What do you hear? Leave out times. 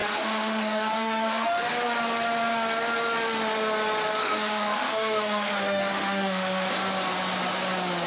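Claas Jaguar 970 forage harvester chopping thick grass: a loud, steady machine whine with a slowly wavering pitch over a rushing noise.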